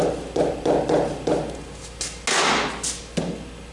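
Pen tapping and knocking against an interactive whiteboard's surface while numbers are written, with about five sharp taps in the first second and a half. About halfway through comes a short, loud rush of noise, then one more knock.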